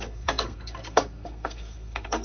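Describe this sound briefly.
Charolais cattle mooing.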